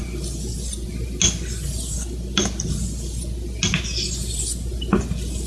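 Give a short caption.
Greaves near-wedge straight razor being honed on a wet Shapton Pro waterstone while setting the bevel.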